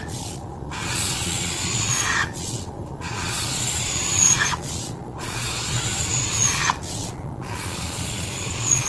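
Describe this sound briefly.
Broad felt tip of a black Caliart alcohol marker drawing long strokes across printer paper.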